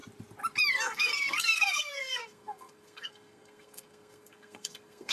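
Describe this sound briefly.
High-pitched whoops and squeals from several voices, sliding down in pitch, as glasses are raised and drunk in a toast.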